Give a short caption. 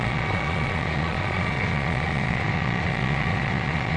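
Detroit Diesel 6V71 two-stroke V6 diesel engine of a 1980 Grumman Flxible 870 transit bus idling steadily, a low drone with a thin high whine over it that slowly rises a little in pitch.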